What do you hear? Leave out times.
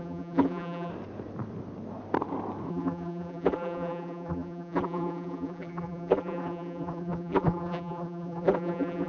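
Tennis ball struck back and forth in a long rally.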